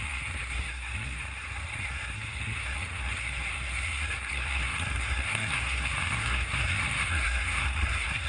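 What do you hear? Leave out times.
A motorcycle ridden steadily at road speed: a constant low drone with wind rushing over the bike-mounted camera's microphone.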